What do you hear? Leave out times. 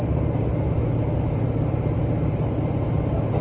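KiHa 75 diesel railcar running, heard from inside the passenger cabin: a steady, loud drone of engine and running gear.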